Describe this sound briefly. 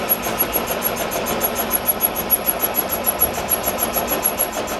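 Metal lathe running while a cutting tool faces a rusty iron workpiece, a steady machine noise of the turning spindle and the tool cutting steel.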